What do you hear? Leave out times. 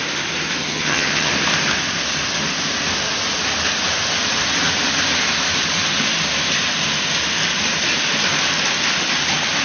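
Toy and model trains running on a layout, Plarail Advance trains on plastic track alongside KATO N-gauge trains: a steady hissing rattle of small motors, gears and wheels on track.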